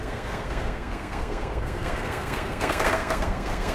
Weesperstraat, Amsterdam, Netherlands - Small Tunnel for bikers and pedestrians near subway entrance
Binaural format with two DPA 4061. Distant buzz coming from overhead traffic and metro tube below. Passing bikers and pedestrians. reflective space.